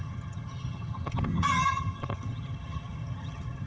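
A sharp click, then a short call of about half a second from a domestic fowl, with a wavering upper pitch, followed by a fainter click.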